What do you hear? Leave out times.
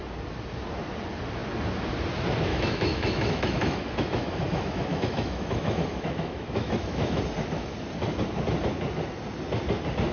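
A freight train passes: a JR Freight EF210 electric locomotive hauling unpowered Izukyu 2100 series passenger cars and a Mani 50 car.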